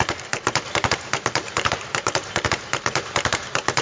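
Leather speed bag struck lightly with bare fists, rebounding off a wooden platform: a faint, rapid, even patter of taps. The bag is hit quietly, back and forth.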